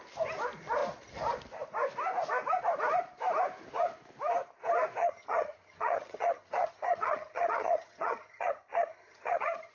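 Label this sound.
dog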